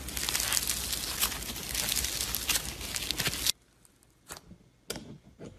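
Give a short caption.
Sushi-shaped floam being pulled apart and squeezed by hand: a dense crackling, tearing sound full of tiny pops.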